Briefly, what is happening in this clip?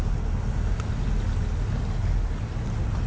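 Carburetted 1989 Mercruiser 350 V8 running at low speed, a steady drone whose pitch steps lower a few times as the boat slows to a crawl.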